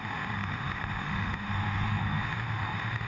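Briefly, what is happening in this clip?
IMCA dirt-track stock car's V8 engine running at racing speed, heard from inside the cockpit, its pitch rising and falling a little as the laps go by. A constant rattle runs over it.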